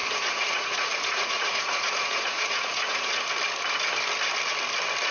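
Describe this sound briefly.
Metal lathe running while its cutting tool turns a cast brass piston on a mandrel: a steady whine from the machine over a continuous scratchy cutting noise.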